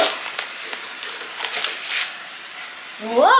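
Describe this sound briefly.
Packing tape being slit and torn off a cardboard box, heard as irregular bursts of ripping and scraping with crinkling of cardboard and bubble wrap.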